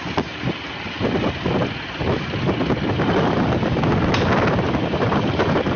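Electric pedestal fan running with improvised rainbow paint-can-lid blades, a loud, uneven low whooshing of the spinning blades and air blast, with a sharp click about four seconds in.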